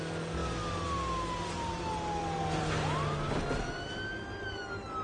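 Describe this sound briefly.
Police car siren wailing.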